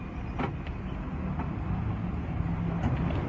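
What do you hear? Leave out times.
Interior running noise of a sixth-generation teak-bodied Hong Kong electric double-decker tram: a steady low hum and rumble with drifting tones, broken by a few sharp clicks.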